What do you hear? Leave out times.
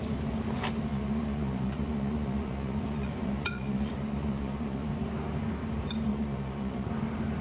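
A utensil clinking against a glass mixing bowl as a salad is tossed: scattered single clinks.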